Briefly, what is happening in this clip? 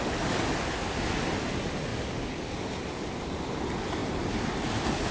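Ocean surf breaking and washing up the sand.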